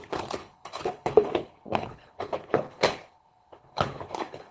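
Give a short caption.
Cosmetic samples and their packaging being handled and set down: an irregular run of knocks, taps and crinkling, with a few louder knocks.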